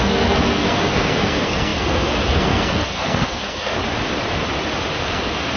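Steady rushing hiss of flowing water from the town's river and stone water channels. It drops a little in level about three seconds in.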